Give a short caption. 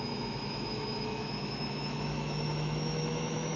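Currys Essentials C510WM14 front-loading washing machine on spin with its drum empty.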